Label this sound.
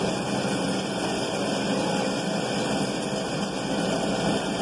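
winding machine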